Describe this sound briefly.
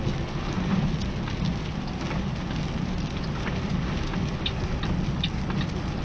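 Semi-truck engine running and tyres hissing on a wet road, heard from inside the cab.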